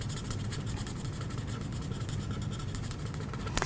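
Alcohol marker nib scratching softly on cardstock as colour is laid down in small strokes, with a faint steady hum underneath and a light click near the end.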